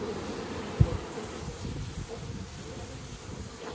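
Steady hum of a strong honeybee colony in an open nuc box, with a brief low thump about a second in.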